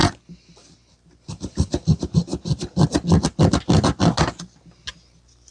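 Saw blade held by hand sawing through the thin steel can of an automotive oil filter, in a run of quick back-and-forth strokes, about six a second, from about one and a half seconds in to about four and a half seconds in. A single stroke comes at the start and a few faint scrapes follow near the end.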